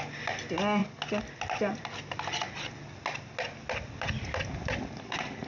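A wooden spatula scraping blended chili paste out of a plastic bowl into a wok, making a quick run of sharp clicks and scrapes as it knocks against the bowl and the pan's rim.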